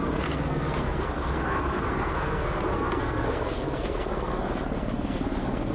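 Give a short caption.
A motor passing at a distance.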